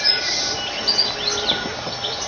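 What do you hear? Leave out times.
New Zealand bellbirds singing in a dense, overlapping chorus of chirps and trills, with short clear held notes beneath.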